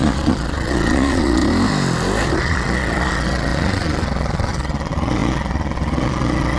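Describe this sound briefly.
Suzuki dirt bike engine being ridden hard, revving up and dropping back again and again as the rider accelerates and shifts.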